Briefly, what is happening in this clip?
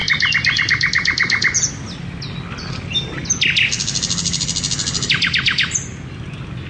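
Wild birds chirping and calling, several at once.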